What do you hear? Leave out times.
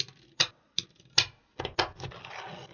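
Small magnetic balls clicking and snapping together: sharp single clicks and quick clattering runs, broken by a couple of brief pauses.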